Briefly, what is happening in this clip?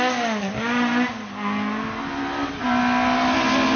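Rally car engines revving hard, the pitch climbing and falling again and again through gear changes and lifts off the throttle.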